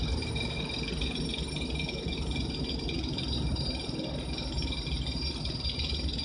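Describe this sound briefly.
Alstom Citadis 302 tram moving slowly along its track: a steady low rumble with a thin, steady high whine over it.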